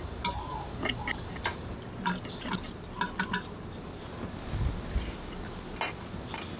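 Metal tools and parts clicking and clinking in irregular taps, some with a short ring, as hands work on a scooter's front fork.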